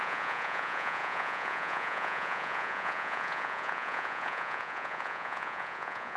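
A large crowd applauding steadily, dying down near the end.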